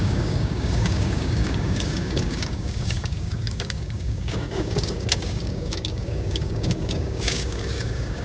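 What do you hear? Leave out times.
Car driving on an unpaved gravel road, heard from inside the cabin: a steady low rumble of engine and tyres, with scattered sharp clicks and knocks throughout.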